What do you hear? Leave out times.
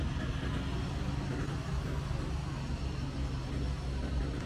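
Roadside traffic ambience: cars driving past on the adjacent road, a steady low rumble with no single standout event.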